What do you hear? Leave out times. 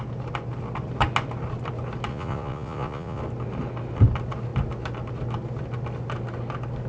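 Metal screws being driven by hand with a screwdriver into the plastic hull of a 1983 G.I. Joe Skystriker toy jet, with irregular light clicks and taps of the plastic parts being handled. A steady low hum runs underneath.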